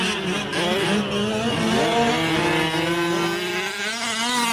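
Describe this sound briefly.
Several 1/5-scale gas RC trucks racing, their small two-stroke engines revving up and down and overlapping.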